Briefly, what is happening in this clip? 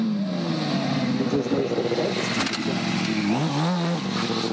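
Sport-bike engine revved up and down over and over under stunt riding, its pitch rising and falling in repeated swells.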